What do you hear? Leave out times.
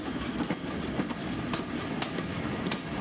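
Train of passenger coaches rolling past close by, the wheels making a rapid, steady clickety-clack on the track.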